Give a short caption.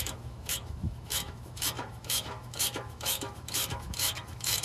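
Hand ratchet with a T30 Torx socket clicking as it backs out the bottom bolt holding the electric parking brake motor to a rear brake caliper.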